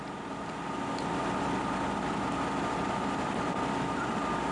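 Steady hum of classroom air conditioning, with a couple of high, level tones in it and growing slightly louder. A few faint taps of a marker on the whiteboard come about three and a half seconds in.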